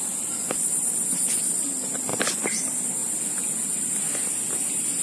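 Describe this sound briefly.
Steady high-pitched buzz of an insect chorus.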